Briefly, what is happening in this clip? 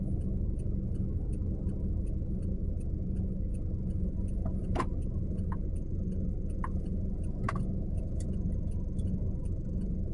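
A car's engine idling at a traffic light, heard from inside the cabin as a steady low rumble, with cross traffic passing.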